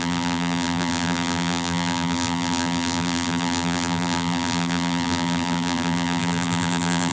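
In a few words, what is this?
milling machine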